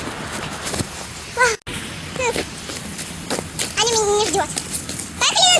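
A girl's voice in short snatches, with a held, steady-pitched call in the second half and louder talk starting near the end. Beneath it, footsteps and the rustle of a phone handled against a jacket, with a brief dropout about one and a half seconds in.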